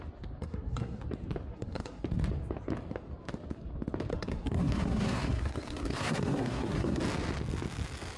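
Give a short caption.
Aerial fireworks display: shells bursting in a dense run of bangs and crackles.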